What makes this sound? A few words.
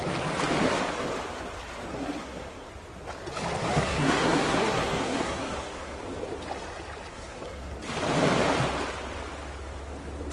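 waves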